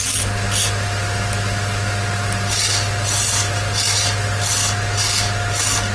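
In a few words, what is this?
servo motor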